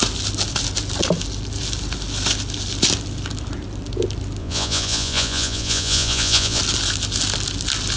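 Parcel packaging crinkling and tearing in irregular crackles and sharp snaps as a parcel is opened by hand.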